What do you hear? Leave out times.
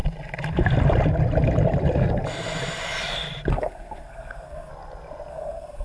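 Scuba diver breathing through a regulator, recorded underwater.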